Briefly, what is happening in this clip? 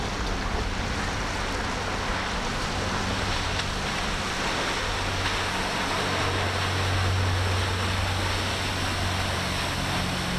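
Boats running fast through rough water. First, triple Mercury outboards on a cruiser, with wind buffeting the microphone and hissing spray and wake.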